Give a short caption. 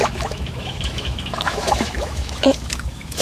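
Shallow canal water stirred by hands and wading feet feeling for freshwater snails: faint trickling and small splashes.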